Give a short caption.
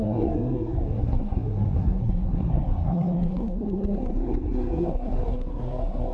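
Porsche 911 flat-six engine with the muffler deleted, heard inside the cabin, revving up and falling back again and again as the car accelerates and slows between cones.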